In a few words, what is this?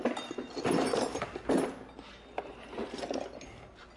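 hand tools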